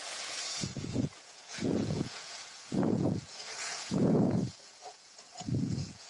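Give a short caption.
Spatula stirring small fish in a thick masala gravy in a metal wok.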